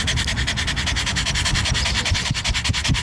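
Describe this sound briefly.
Small Maltese-Yorkshire terrier mix panting fast and hard close to the microphone, out of breath from chasing a ball.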